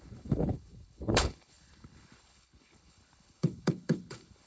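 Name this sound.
car door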